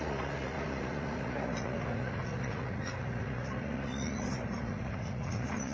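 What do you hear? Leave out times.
Heavy diesel engine running with a steady hum.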